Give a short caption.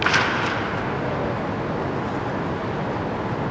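Steady hall ambience in a large indoor practice dome.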